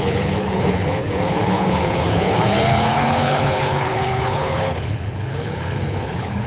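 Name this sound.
car engine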